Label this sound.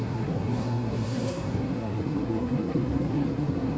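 subway train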